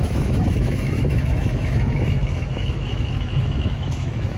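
Low engine and exhaust note of a 1969 Chevrolet Camaro pulling away slowly, fading gradually as it drives off.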